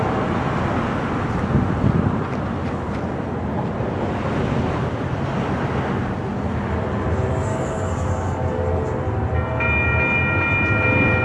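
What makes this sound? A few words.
crossing bell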